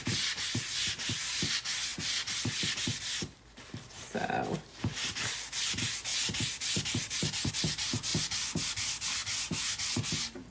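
Paper towel rubbed briskly back and forth over a freshly stained wooden board, about four to five strokes a second, with a short pause about three seconds in and again near the end. It is wiping off the still-wet wood stain so the grain comes through with a worn look.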